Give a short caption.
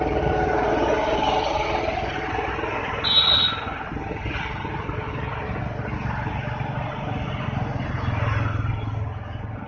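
Street ambience under trees.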